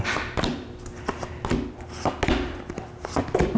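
Tarot cards being shuffled by hand and laid out on a table: a string of sharp, irregular card snaps and taps.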